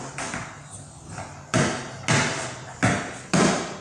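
Skateboard knocking down onto a plywood ramp floor as it is lifted by hand and set down while being pivoted: four sharp knocks in the second half, each ringing briefly in the hollow plywood, after a fainter one near the start.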